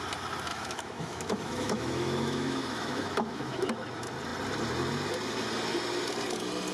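Off-road 4x4 engines running under load during a recovery pull, the revs rising and falling a couple of times, with a few short knocks.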